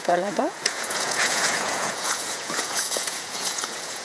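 Leaves and twigs of taina (gardenia) bushes rustling and crackling as flowers are picked by hand among the branches.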